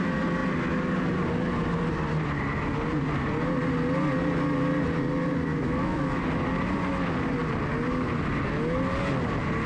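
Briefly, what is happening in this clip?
Snowmobile engine running steadily under throttle while riding.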